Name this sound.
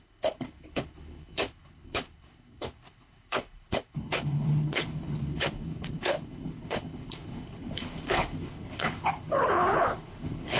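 slime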